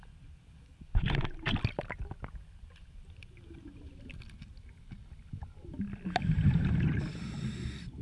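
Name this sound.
scuba bubbles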